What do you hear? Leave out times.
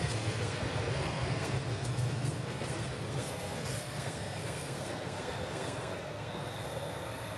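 CSX intermodal freight train's cars rolling past close by, a steady rumble of steel wheels on the rails.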